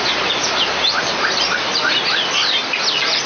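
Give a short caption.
Yellow-fronted canary (Mozambique canary) singing a fast, unbroken warble of quick chirps and rising and falling whistled sweeps, over a steady background hiss.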